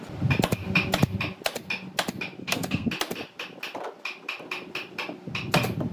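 Pneumatic nail gun firing in quick succession, about three sharp shots a second, driving nails into a pine cabinet frame.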